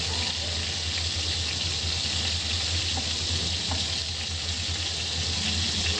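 Chicken pieces sizzling steadily in hot mustard oil on high heat, stirred with a wooden spatula, over a low steady hum. The sizzle is the water released by the chicken boiling off in the oil.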